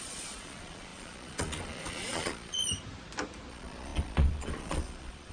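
An interior door being handled: a run of soft knocks and clicks, with a brief high squeak about three seconds in.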